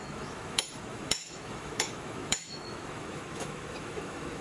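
Four sharp hammer blows on metal at the flywheel hub of a small single-cylinder diesel engine, each with a brief metallic ring, coming about every half second over the first two and a half seconds, then a faint tick.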